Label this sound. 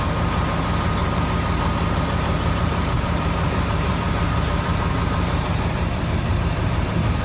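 diesel engine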